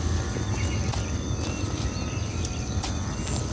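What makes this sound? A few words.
hoe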